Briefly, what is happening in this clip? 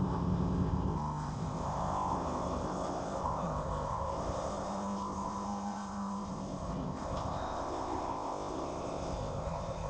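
Porsche 944 race car's four-cylinder engine heard from inside the cockpit, pulling hard with its pitch climbing steadily.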